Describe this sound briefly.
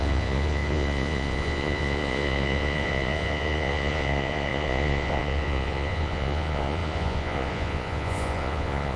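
São Paulo Metro trains at a station platform, with a steady electric hum from the trains.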